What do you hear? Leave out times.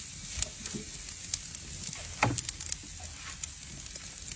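Strip steaks sizzling on a charcoal grill grate.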